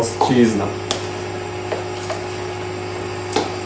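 A steady low hum with three faint, separate clicks of kitchen utensils, about a second apart. The clicks come from a utensil stirring a thick beet-and-millet mixture in a glass jar and a knife on a wooden cutting board.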